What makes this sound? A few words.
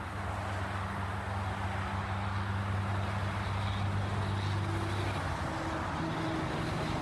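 truck horn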